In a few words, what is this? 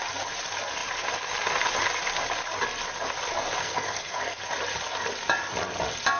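frying food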